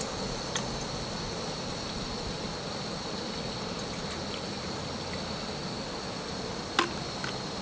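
Water pouring steadily from a bottle into a stainless steel pot on a canister camp stove. A few sharp clicks come near the end, the loudest about seven and a half seconds in.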